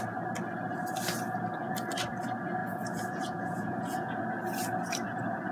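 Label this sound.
kitten claws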